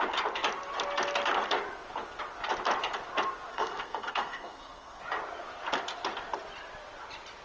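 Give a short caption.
Domestic fowl clucking and calling, amid frequent sharp clicks and taps.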